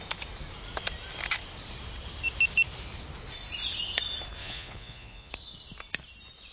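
Woodland ambience: a small bird gives three quick high chirps about two and a half seconds in, then a few short calls a second later. Scattered small clicks and rustles run under it.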